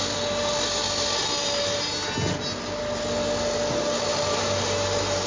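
Helix 80S wood shaving machine running: a steady hiss of cutting and of shavings pouring from the outlet chute, over a constant motor hum and a steady whine. It dips briefly about halfway through.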